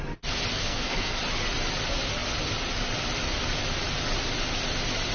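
Coconut-milk curry gravy bubbling and sizzling in an aluminium kadai as it comes to the boil: a steady hiss, after a brief cut-out about half a second in.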